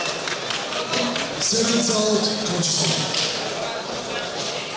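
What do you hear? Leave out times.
Two sharp knocks.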